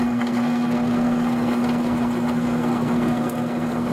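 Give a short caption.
A few sharp clicks and knocks as a metal workpiece is handled and set in a drill press vise.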